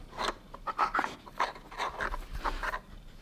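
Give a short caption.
A Samoyed panting while it noses and paws at a plastic sliding-block dog puzzle, the plastic pieces clacking and knocking irregularly as it works them to reach hidden treats.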